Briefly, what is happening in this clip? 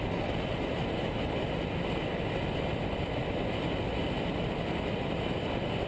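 Steady rush of wind and road noise from a motorcycle travelling at highway speed, picked up by a camera mounted on the bike.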